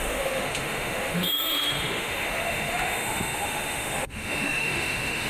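Steady workshop background noise with a short vehicle horn toot about one and a half seconds in, and a few faint metallic clicks of a spanner on bolts being started by hand.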